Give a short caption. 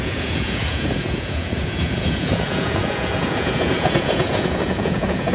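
Mixed freight train of boxcars, tank cars and covered hoppers rolling past close by: a steady rumble with the clatter of steel wheels on the rails.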